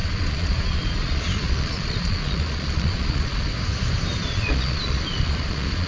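Dusk outdoor ambience: a steady high-pitched insect drone with a few short bird chirps scattered through, over a constant low rumble.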